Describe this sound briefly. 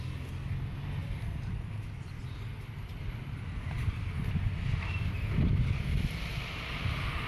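Outdoor street ambience: wind rumbling on the microphone over distant vehicle traffic.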